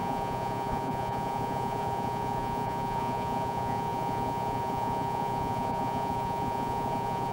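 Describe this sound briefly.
A steady electrical hum made of several fixed tones, unchanging throughout, over faint hiss.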